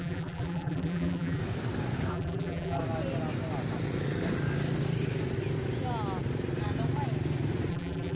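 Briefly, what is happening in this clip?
Street ambience: a steady low rumble of road traffic and motorbikes, with people talking in the background.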